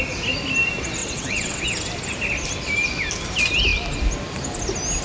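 Small birds chirping and calling, many short notes that swoop up and down in pitch, over a low background rumble. A low thump near the end is the loudest sound.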